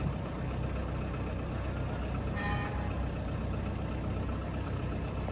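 Kubota M59 tractor loader backhoe's diesel engine running steadily at idle, with a brief higher whine about halfway through.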